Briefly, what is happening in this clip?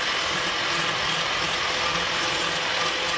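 Electric angle grinder running steadily, its disc grinding down the metal notched edge of a tile trowel.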